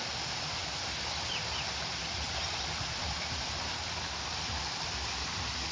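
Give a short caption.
Water from an artificial rock waterfall, falling in thin streams and splashing, a steady rush of water with an uneven low rumble underneath.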